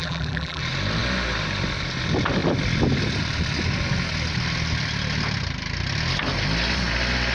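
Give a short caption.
1948 Bedford bus engine running as the bus is driven slowly, its pitch rising and falling with the throttle.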